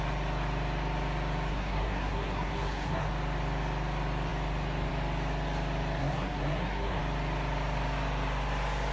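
Air compressor of a sandblasting rig running at a steady drone, with a constant hiss over it.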